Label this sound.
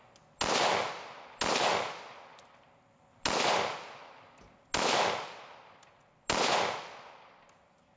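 gunshot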